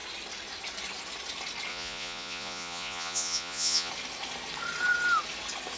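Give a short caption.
A steady rush of running water.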